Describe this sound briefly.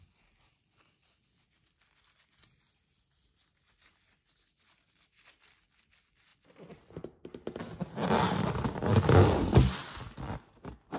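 Slime and slime-filled rubber balloons being handled, with squishing and crackling in two loud spells.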